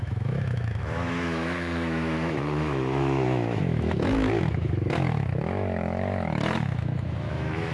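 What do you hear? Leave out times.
Enduro dirt bikes climbing a steep muddy slope one after another, their engines revving up and down hard as the rear wheels dig and spin.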